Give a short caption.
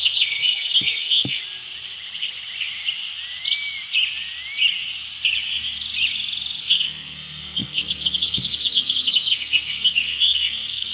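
Birds chirping and twittering, many quick overlapping calls with short rising and falling sweeps.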